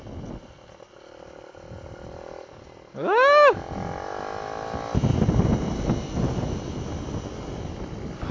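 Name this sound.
motorcycle engine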